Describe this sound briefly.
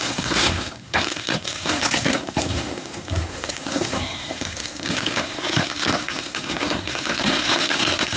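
Plastic wrap being pulled off a box and crumpled by hand, an irregular run of crinkling crackles.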